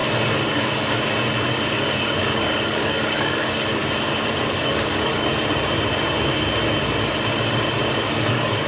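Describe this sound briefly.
Electric food processor motor running continuously as tomato pieces are fed in to be chopped.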